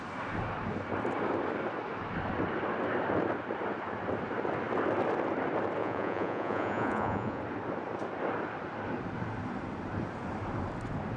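A twin-engine jet airliner's engines at takeoff thrust as it climbs out, a broad rumbling rush that swells around the middle.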